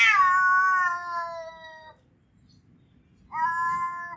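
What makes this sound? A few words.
cat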